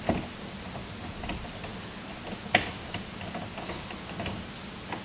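Scattered light clicks and taps of wires and fittings being handled inside an electrical breaker panel, with a sharp click just after the start and a louder one about halfway through.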